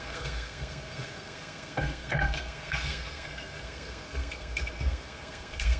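Small clicks and taps from hands and tools working tying thread at a fly-tying vise, a handful of them, the sharpest about two and a half seconds in, with soft low bumps of handling in between.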